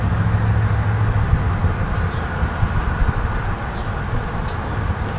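Insects chirping in a repeating pattern of short high-pitched pulses over a steady low rumble.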